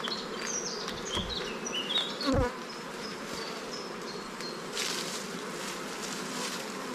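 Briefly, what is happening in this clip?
Honeybees buzzing steadily around an opened hive.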